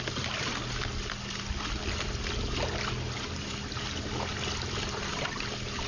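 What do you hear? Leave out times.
Ocean water sloshing and splashing against a kayak's hull.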